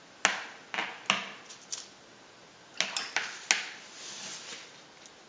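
Oil-painting tools being handled: a string of about seven short, sharp taps and scrapes, some in quick groups of three, then a soft swish.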